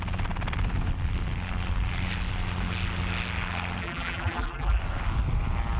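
Light helicopter flying low past: its rotor chops rapidly over a steady engine note.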